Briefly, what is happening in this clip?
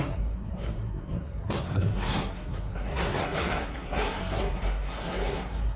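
Rustling handling noise.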